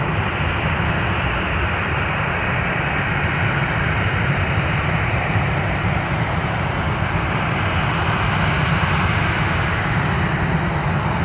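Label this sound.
jet airliner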